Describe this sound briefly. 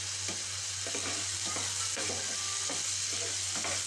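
Chopped onion, tomato and green chillies sizzling steadily in hot mustard oil in a metal pan.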